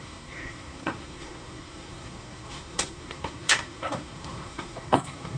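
Seam ripper cutting basting stitches in fabric: faint, irregular small clicks and snaps of thread being cut, with light handling of the cloth.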